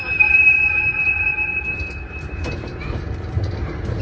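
Miniature ride-on train rolling along its track with a low rumble, and a high steady squeal that stops about three seconds in.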